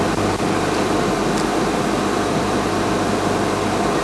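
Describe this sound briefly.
Safari game-drive vehicle's engine idling steadily: a low, even hum under a hiss.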